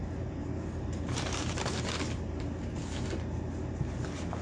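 Soft rustling and crinkling of wrapping as an item is taken out of a packing box and unwrapped: one run of about a second, then a shorter one just after.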